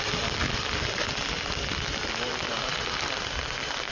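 A steady crackling hiss, with the faint wavering hum of a multicopter's rotors overhead.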